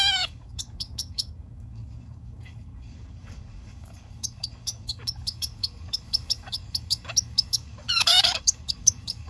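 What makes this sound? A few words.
zebra finch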